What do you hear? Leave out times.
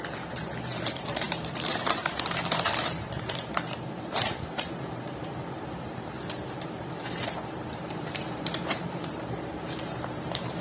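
Plastic packaging crinkling and clicking as hands handle and open it.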